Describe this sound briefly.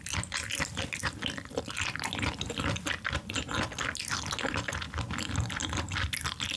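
Close-miked chewing of boiled sea anemone: irregular wet mouth sounds and clicks, with brief pauses.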